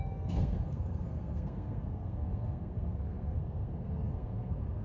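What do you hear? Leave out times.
Cabin noise inside an E5 series Shinkansen car running on the line: a steady low rumble from the wheels and track.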